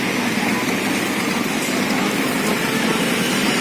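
Steady street traffic noise from passing road vehicles, slightly louder near the end.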